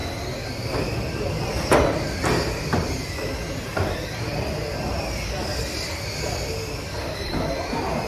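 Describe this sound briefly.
Several small model racing cars running at once, their electric motors making a high whine that rises and falls as they speed up and slow down, with scattered sharp knocks.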